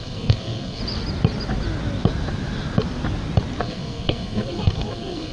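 A football being juggled: soft, sharp thuds of the ball against foot and thigh, about eight touches, roughly one every three-quarters of a second.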